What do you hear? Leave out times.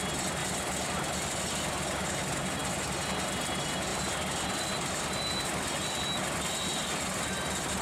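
Diesel locomotive engine running with a steady low drone as it hauls a passenger train slowly out of a station.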